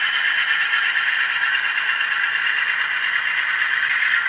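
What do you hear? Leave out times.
HO-scale model freight train rolling past.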